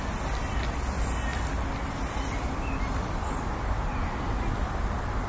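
Outdoor ambience: a steady low rumble with a few faint bird calls early on.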